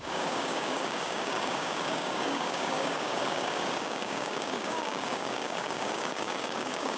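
Steady rain falling, with water running off the edge of a gazebo canopy.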